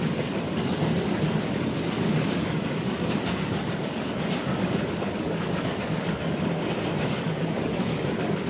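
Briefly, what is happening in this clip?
Freight train hauled by an Indian Railways WAG-9 electric locomotive rolling past.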